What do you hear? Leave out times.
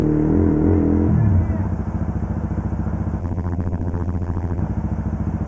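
Dual-sport motorcycle engine running and revving in bursts as the bike is walked through a river with its rear wheel spinning in the water.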